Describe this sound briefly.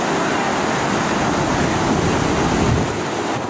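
Water rushing steadily under high pressure from a sheared fire hydrant.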